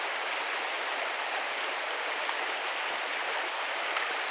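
Small forest brook rushing steadily over rocks and gravel.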